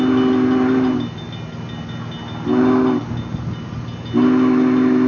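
Steam locomotive chime whistle sounding a multi-note chord for a grade crossing: a long blast that ends about half a second in, a short blast near the middle, and another long blast from about two-thirds of the way through, over a steady low rumble of the train.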